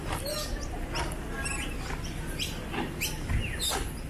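Wild birds chirping and calling: many short chirps and quick whistles, one of them falling in pitch, over a steady low rumble, with a dull thump about three and a half seconds in.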